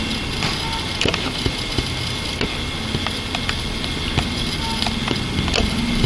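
Three sharp computer mouse clicks, a few seconds apart, with the last the loudest, plus a few fainter ticks over a faint steady hiss.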